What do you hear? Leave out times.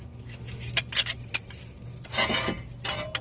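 Metal clinks and scrapes of large channel-lock pliers against a front brake caliper and old brake pad, taken off and set back on while squeezing the caliper pistons back into their bores.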